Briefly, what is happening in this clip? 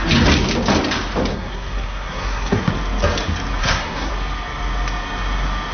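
Metal-framed wicker patio furniture being shoved into a scrap bin among wire baskets and metal scrap: a string of knocks, scrapes and clanks.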